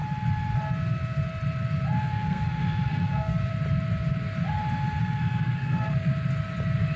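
A repeating two-tone warning signal alternating a higher and a lower note, each held for about a second and a quarter, over a steady low rumble of train machinery.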